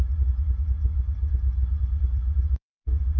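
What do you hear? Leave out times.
Low, steady rumble of a distant freight train picked up by a live-stream camera microphone.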